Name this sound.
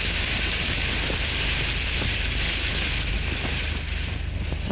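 film soundtrack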